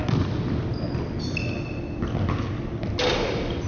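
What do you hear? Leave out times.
Basketballs bouncing on a hardwood gym floor, several separate bounces, with short high squeaks of sneakers on the court.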